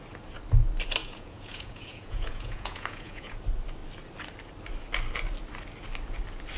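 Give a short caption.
Handling of new clothes: fabric rustling.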